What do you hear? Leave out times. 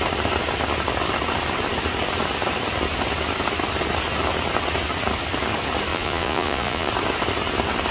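Steady rain falling.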